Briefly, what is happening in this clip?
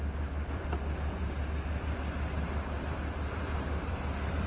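Cargo ship passing close alongside: a low, rapid engine throb under the rush of her bow wave, growing slowly louder as she draws near, with wind noise on the microphone.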